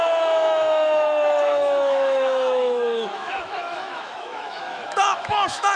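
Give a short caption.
A Brazilian sports commentator's drawn-out goal cry.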